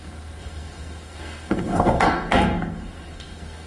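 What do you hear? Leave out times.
AA batteries clicking and knocking into the battery holder of a Ladies First automatic chicken door.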